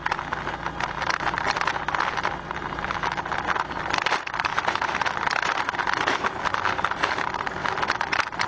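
48-inch Brinly tow-behind spike aerator rolling over a bumpy lawn, its steel star tines and frame clattering and rattling without a break, over the low drone of the John Deere X739 lawn tractor's engine, which grows weaker about three and a half seconds in.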